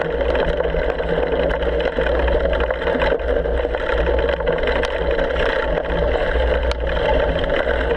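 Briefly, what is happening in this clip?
Steady rushing and rumbling noise of a bicycle riding over a packed-snow road, heard through a handlebar-mounted action camera: tyre rumble and wind on the microphone, with scattered small clicks and rattles.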